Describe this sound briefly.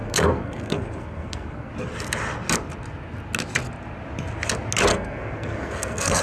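Razor blade scraper working under the old paint on a 1972 Cougar's body panel, scratching along as the base coat lifts off the metal in strips, with many sharp clicks and ticks scattered throughout.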